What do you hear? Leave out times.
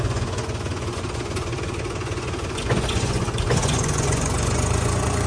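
Vehicle engine sound running steadily with a low hum, the engine noise that goes with a toy backhoe loader working a gravel pile.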